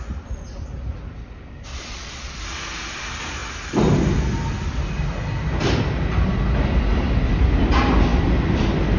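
R68 subway train pulling out of the terminal: a hiss starts about one and a half seconds in, then the traction motors and wheels suddenly get much louder about three and a half seconds in, rumbling steadily. Sharp knocks of wheels over rail joints follow every second or two.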